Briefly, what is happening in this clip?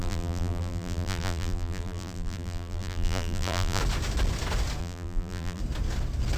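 Cabin noise of a rally car driven hard on a gravel road: a loud, low engine and road rumble, broken by scattered sharp knocks of gravel striking the car.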